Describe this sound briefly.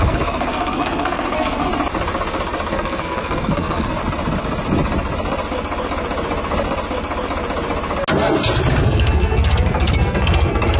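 Tractor engine running steadily.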